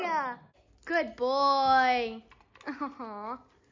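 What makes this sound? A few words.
dog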